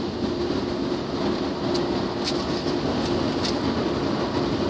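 Ryko Slimeline car-wash dryer blowers running, a steady rush of air with a steady hum under it, driving water across and off the windshield, heard from inside the car. A few faint ticks sound in the middle.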